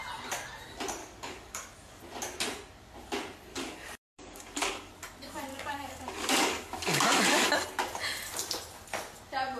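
Repeated knocks and clatter from a child's ride-on toy horse hopping along the floor with a plastic toy car dragged behind it, with a voice heard briefly partway through.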